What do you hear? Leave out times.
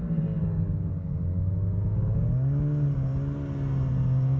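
Snowmobile engine running under the rider, revving up and down over and over.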